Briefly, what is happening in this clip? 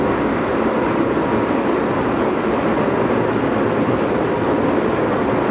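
Keio 8000 series electric train heard from inside the car directly above its Hitachi GTO-VVVF inverter.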